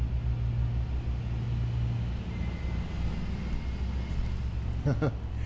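An engine running steadily, a loud low rumble with a fast even pulse. A faint high whine comes in briefly in the middle.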